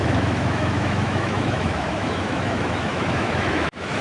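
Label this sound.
floodwater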